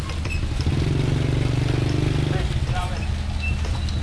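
Small motorcycle with a sidecar passing close, its engine running with a fast even beat. It swells about a second in, stays loud for under two seconds, then fades as it moves off.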